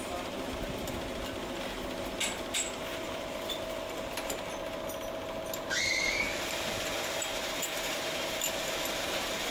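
Metal clinks and knocks as a lathe's three-jaw chuck is tightened on a workpiece with a chuck key, over a steady machine hum. A short rising squeak comes about six seconds in.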